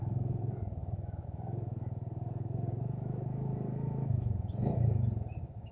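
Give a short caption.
Motorcycle engine running while riding over a rough dirt track.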